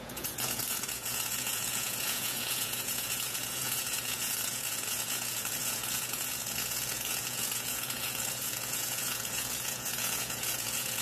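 Wire-feed welder arc crackling and sizzling steadily as it welds rebar. It starts about half a second in and cuts off near the end.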